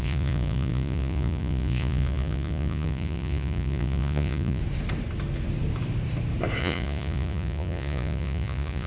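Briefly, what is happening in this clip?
Scattered clicks and knocks of pump fittings and tools being handled, over a steady low rumble.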